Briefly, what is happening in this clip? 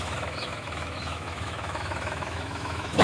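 Sonalika DL 48 RX tractor's diesel engine running steadily as the tractor drives slowly forward towing a tipping trailer.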